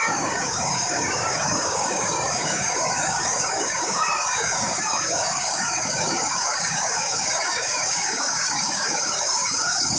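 Heavy rain pouring down as a steady, even hiss.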